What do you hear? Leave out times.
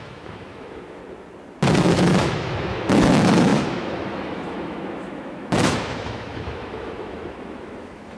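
Aerial fireworks shells bursting: a quick volley of sharp bangs.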